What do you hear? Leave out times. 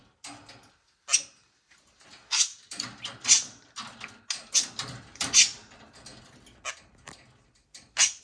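Budgerigars chattering: a run of short, high chirps and warbles that come in quick bursts, on and off.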